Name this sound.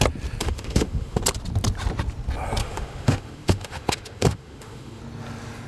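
handling noise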